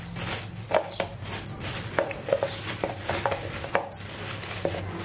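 Thin plastic carry bag rustling and crinkling, with light clicks and taps of plastic takeaway containers as they are bagged.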